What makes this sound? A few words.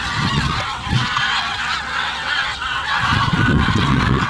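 goose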